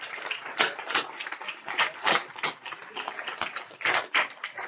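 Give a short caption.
Audience applauding.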